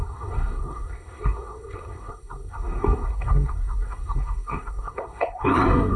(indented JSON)
{
  "title": "Van Buren Trail, South Haven, Michigan, USA - Van Buren Trail",
  "date": "2021-07-23 15:32:00",
  "description": "Contact mic recording of welded wire fence.",
  "latitude": "42.39",
  "longitude": "-86.28",
  "altitude": "192",
  "timezone": "America/Detroit"
}